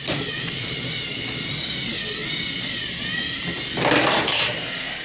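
Small electric motor of a battery-powered toy train whining steadily as it runs along wooden track, its pitch wavering a little. Two short, loud noisy bursts come just after three and a half seconds in.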